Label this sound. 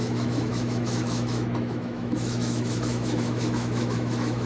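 wax brush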